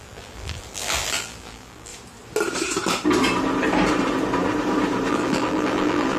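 Can seaming machine's electric motor starts about two and a half seconds in and runs steadily. Before and over it come clinks and knocks as a can and its lid are handled and set on the base plate.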